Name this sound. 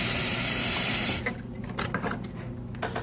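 aerosol spray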